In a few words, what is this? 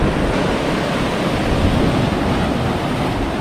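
ocean waves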